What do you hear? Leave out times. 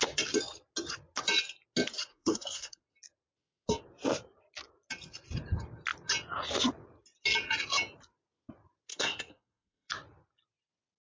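Instant noodles being eaten close to the microphone: cutlery clinking against a dish in sharp clicks, mixed with eating noises.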